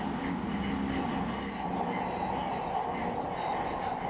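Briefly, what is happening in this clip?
Hokuetsu Express electric train heard from inside the car, running on a curve: steady rumble of wheels on rail, with a high wheel squeal that comes and goes.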